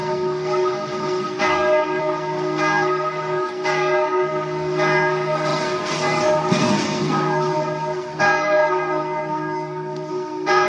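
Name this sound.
church bell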